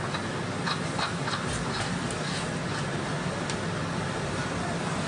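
Steady low hum and hiss of background noise, with a few faint light clicks about a second in as plastic protective caps are handled on the water heater's pipe fittings.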